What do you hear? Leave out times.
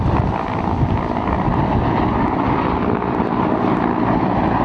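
Wind buffeting the microphone over a steady engine drone.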